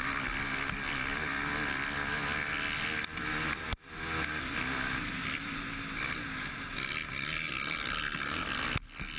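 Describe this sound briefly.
Motocross bike engine running hard from an on-bike camera, the revs rising and falling with throttle and gear changes, under heavy wind rush on the microphone.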